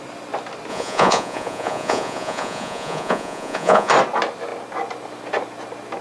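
Irregular clicks and knocks of hands handling the CISS ink-tube ribbon and plastic parts inside an open inkjet printer, with one sharper knock a little after three and a half seconds in.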